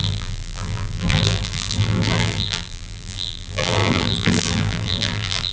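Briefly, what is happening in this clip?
A wooden dresser drawer being opened and rummaged through: scattered small clicks and knocks of things being moved.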